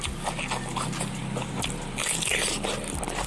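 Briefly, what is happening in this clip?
Close-up eating sounds: wet chewing.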